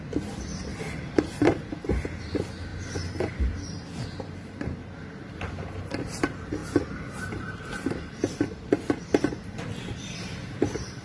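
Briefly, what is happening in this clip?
Hands patting and spreading thick gram-flour batter over colocasia leaves on a steel surface: irregular soft pats and taps, a few louder ones.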